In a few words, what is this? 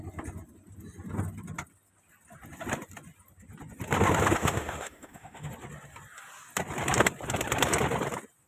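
pigeon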